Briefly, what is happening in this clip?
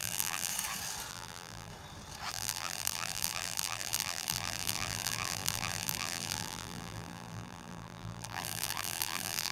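A small electric bubble machine running.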